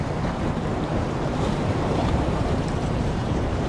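Waves washing against the jetty rocks, a steady rush of surf.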